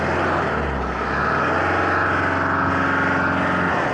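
Tata 1512 tipper truck's diesel engine working under load, its note climbing about one and a half seconds in and holding steady for about two seconds before easing off.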